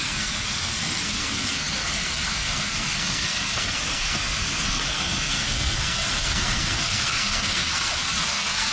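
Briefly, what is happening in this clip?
Water splashing in a tiered courtyard fountain.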